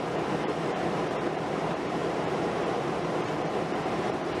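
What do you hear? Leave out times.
Heavy demolition excavator working: the steady drone of a Liebherr R 950 Demolition long-front's diesel engine and hydraulics under a constant even noise, with no single impacts standing out.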